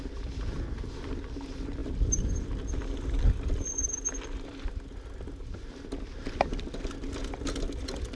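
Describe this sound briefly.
GT Aggressor Pro mountain bike rolling fast along a dirt trail: tyre noise with a running clatter of small knocks and rattles over the bumps, under a low wind rumble on the microphone. A few short high squeaks come and go.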